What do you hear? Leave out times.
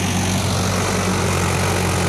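Swaraj tractor's diesel engine running steadily as the tractor puddles a flooded paddy field on cage wheels.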